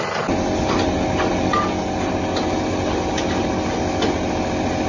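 Steady drone of a running motor under the hiss of an air-fed paint spray gun, with a few sharp knocks scattered through it, the loudest about one and a half seconds in. Less than half a second in, the drone turns abruptly fuller and lower.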